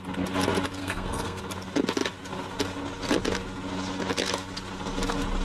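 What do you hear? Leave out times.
Eating with the hands: fingers breaking fried fish and mixing food on a steel plate, giving scattered soft clicks and rustles over a steady low hum.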